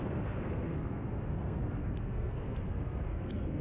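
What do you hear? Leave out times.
Steady loud rush of wind on a board-mounted camera's microphone and water rushing past a surfboard as it rides a wave.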